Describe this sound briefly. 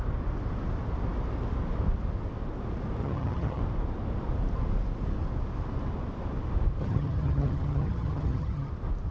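Wind rumbling steadily on the microphone over the rush of waves and the engines and wake of a powerboat running through the inlet.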